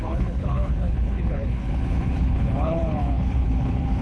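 Steady low rumble of a moving vehicle with wind noise on the microphone, overlaid by brief snatches of a person's voice, once just after the start and again about three seconds in.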